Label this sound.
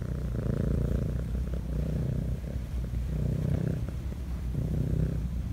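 cat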